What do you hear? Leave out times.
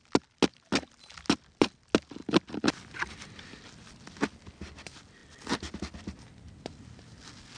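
Small campfire of dry sticks crackling and popping.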